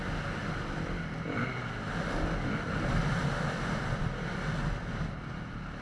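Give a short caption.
Honda motocross bike's engine revving up and falling back again and again as it is ridden over a dirt track, with wind on the microphone and a few sharp knocks from bumps.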